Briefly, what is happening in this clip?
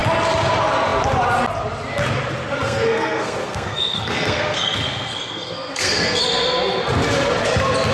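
Basketballs bouncing on a gym floor during a pickup game, with players' indistinct voices echoing in the large hall.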